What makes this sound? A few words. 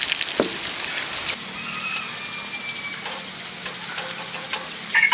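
rooster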